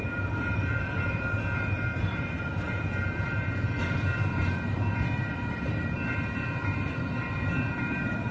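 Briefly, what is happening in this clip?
Double-stack container train of well cars rolling past at close range: a steady rumble of wheels on rail, with a constant high squeal of several tones together running over it.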